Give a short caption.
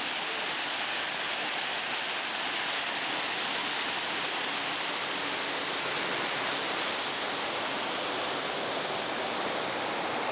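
River water cascading over rocks: a steady, even rush of white water.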